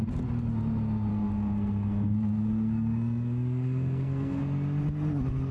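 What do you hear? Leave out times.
Yamaha MT-09 SP's inline three-cylinder engine heard on board at steady riding speed. Its note rises and falls slowly with the throttle, with a few brief dips in pitch along the way.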